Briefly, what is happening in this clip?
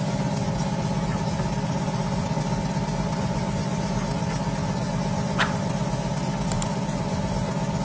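Open-type Dorin 30 HP refrigeration compressor, belt-driven by a 15 HP electric motor, running steadily on R22 with an even hum.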